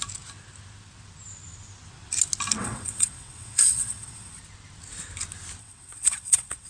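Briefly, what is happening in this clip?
Locking pliers (mole grips) being adjusted and clamped onto the rusty screw of a blacksmith's leg vice: scattered sharp metal clicks and snaps from the pliers' jaws and locking lever.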